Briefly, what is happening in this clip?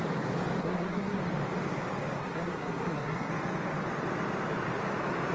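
Steady noise of busy city road traffic, with cars, buses and trucks passing on a multi-lane avenue.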